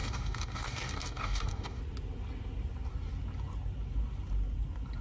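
Chewing a sandwich while handling its paper wrapper: a flurry of small crackles and clicks in the first two seconds, then sparser ones, over a low steady rumble in the car cabin.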